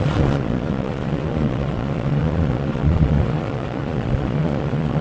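Steady background noise with a low, even hum underneath, without distinct clicks or knocks.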